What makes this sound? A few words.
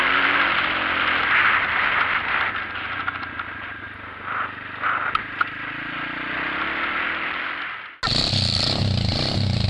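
dog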